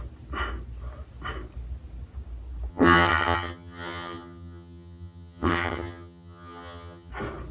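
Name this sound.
breathing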